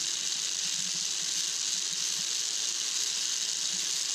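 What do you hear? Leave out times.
Wind rushing over a handheld action camera's microphone on a moving sky cycle high on its cable: a steady hiss.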